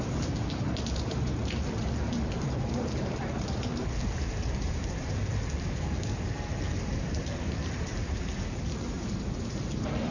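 Steady rain falling on wet paving outdoors, an even hiss with scattered sharp drop hits, most of them in the first few seconds.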